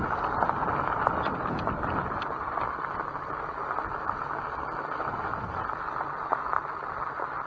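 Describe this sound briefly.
Mountain bike being ridden on a dirt trail: steady rush of tyre and wind noise with frequent rattles and clicks from the bike over rough ground.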